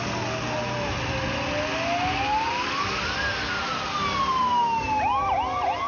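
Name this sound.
siren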